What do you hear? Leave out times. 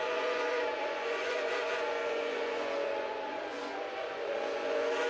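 Several Shay geared steam locomotives blowing their steam whistles together: a chord of long-held whistles that waver in pitch, growing louder as the engines approach.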